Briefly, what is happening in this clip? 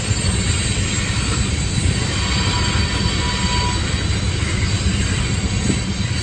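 Loaded oil tank cars of a freight train rolling past on a curve: a steady rumble of wheels on rail, with high, drawn-out squealing from the wheels rubbing the rails as the train takes the turn.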